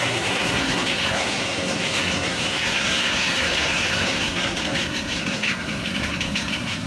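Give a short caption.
Large circular sawmill blade cutting through a log, driven by a 1936 Buick straight-eight engine that runs steadily underneath.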